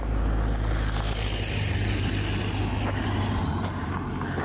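A car passing on a wet road: tyre hiss swells and then fades as it goes by, over a low engine rumble that dies away in the second half.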